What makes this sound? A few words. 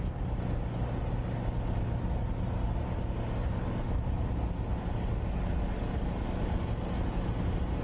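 tractor engine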